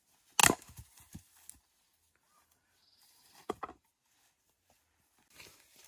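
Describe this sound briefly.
An axe splitting firewood.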